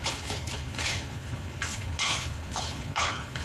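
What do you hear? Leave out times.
Spatula stirring seafood and vegetables in a wok, with irregular scrapes and clacks against the pan over a steady low hum.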